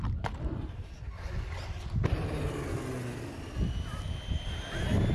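Electric RC car running over concrete: wheels and chassis give a steady rumble, with one sharp knock about two seconds in. After the knock a thin, rising motor whine can be heard as it picks up speed.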